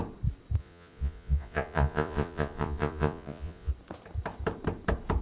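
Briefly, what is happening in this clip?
Knocking on a door.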